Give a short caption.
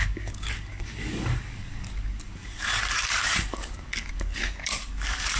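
Potato chips crunching as they are bitten and chewed.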